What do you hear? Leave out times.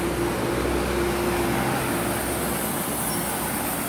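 Road traffic.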